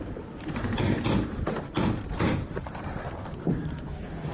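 A handful of irregular sharp knocks, the loudest a little past the middle.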